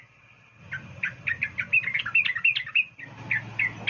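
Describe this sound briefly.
Yellow-vented bulbul calling.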